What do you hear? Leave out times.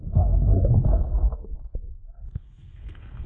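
Seawater splashing and rushing around a kiteboarder being dragged through the water by his kite.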